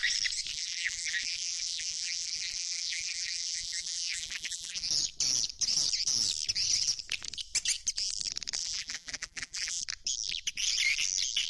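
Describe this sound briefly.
Swiftlet caller sound: a dense, unbroken chorus of high, rapid swiftlet chirps and twitters. It is played to lure swiftlets into a swiftlet house.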